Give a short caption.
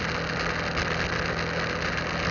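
Motorbike engine running steadily at cruising speed, with steady wind and road noise.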